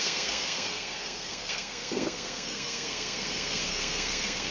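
Steady hiss and rumble of road traffic on a wet highway, with a single light click about one and a half seconds in.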